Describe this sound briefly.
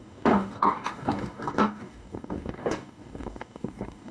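Kitchen utensils and dishes being handled: scattered clinks, taps and knocks.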